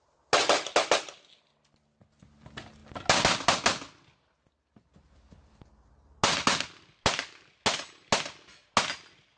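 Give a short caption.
Pistol shots fired during a practical-shooting stage.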